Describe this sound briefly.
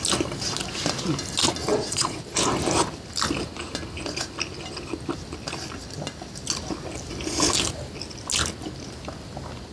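Close-miked eating by hand: rice mixed with egg curry is squished by fingers against a stainless steel plate and chewed.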